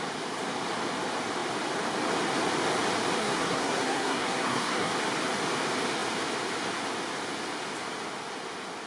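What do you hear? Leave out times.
Sea surf breaking over rocks and onto a sandy beach: a steady rush of waves that swells and eases slowly.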